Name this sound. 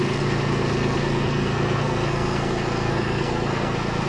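tractor engine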